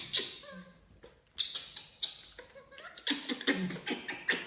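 Baby macaque giving several short, thin squeaking calls, each sliding in pitch, among soft rustling of cloth and handling.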